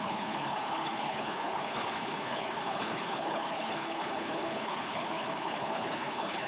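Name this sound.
truck engine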